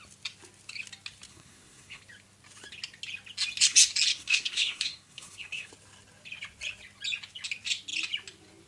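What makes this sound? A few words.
budgie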